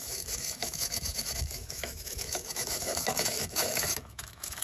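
Hand wire brush scrubbing the rusty metal bump-stop cup on a Citroën DS rear swing arm: rapid, irregular rasping strokes of wire bristles on rusty metal that ease off near the end.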